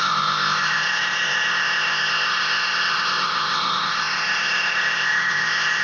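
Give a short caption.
Small handheld electric mini blower running steadily, a low hum with a higher whine over it, blowing a puddle of acrylic paint outward into a bloom.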